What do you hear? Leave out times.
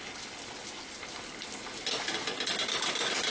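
A wire whisk beating a liquid dressing in a small bowl.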